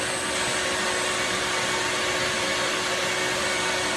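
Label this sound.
miter saw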